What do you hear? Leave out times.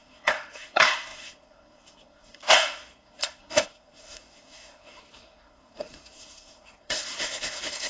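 Plastic bottom cover of an HP Omen 17 laptop snapping onto the chassis: sharp clicks in quick clusters as the clips are pressed home along the edges.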